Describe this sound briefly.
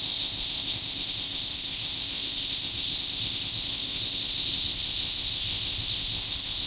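A dense chorus of cicadas calling steadily: a loud, high, unbroken hiss with no let-up. A few faint short calls come through in pairs now and then.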